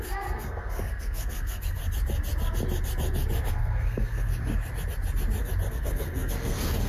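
Coloured pencil scratching on paper in quick, even back-and-forth strokes as an area is shaded in.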